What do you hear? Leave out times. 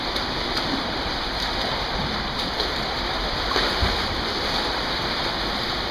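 Steady splashing and churning water from several swimmers swimming freestyle laps in an indoor lap pool.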